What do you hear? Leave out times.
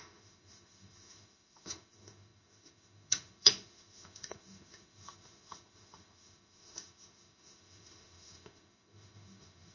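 Wooden rolling pin rolling thin dough on a stone countertop: a steady run of soft rubbing strokes, broken by a few sharp knocks.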